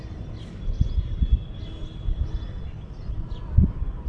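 Outdoor rooftop ambience of irregular low rumbling thumps on the microphone, loudest about a second in and again near the end. Faint bird chirps and a thin high whistle sound over it.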